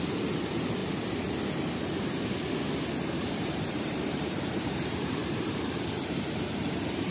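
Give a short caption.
Small waterfall pouring into a pool, a steady, unbroken rushing noise.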